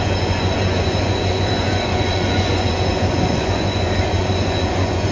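Diesel-electric locomotive engine running, a steady low rumble.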